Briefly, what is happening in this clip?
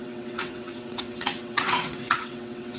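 Close-up eating sounds: lip smacks, sucking and chewing as chicken curry is eaten off the bone.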